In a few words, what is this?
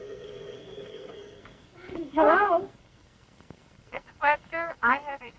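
telephone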